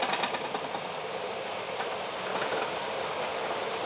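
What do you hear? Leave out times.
Cabin noise on the upper deck of a Volvo Olympian double-decker bus: a steady drone while it stands in traffic.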